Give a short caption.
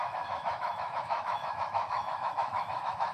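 HO scale model train double-headed by two steam locomotives running on the layout track.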